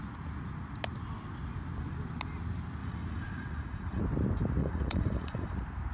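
Wind buffeting the microphone in low rumbling gusts, which grow louder about three and a half seconds in. Three single sharp pops of a baseball smacking into a leather glove come through the wind.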